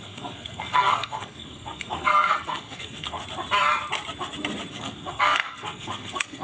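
Fresh turmeric rhizome being grated by hand on a grater: rhythmic rasping strokes, about one every second and a half.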